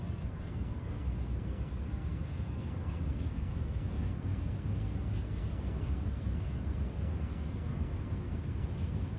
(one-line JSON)
{"title": "Plaza de las Naciones Unidas, CABA, Argentina - Floralis", "date": "2018-06-27 13:00:00", "description": "Los sonidos en los que está inmersa la Floralis Genérica.", "latitude": "-34.58", "longitude": "-58.39", "altitude": "11", "timezone": "America/Argentina/Buenos_Aires"}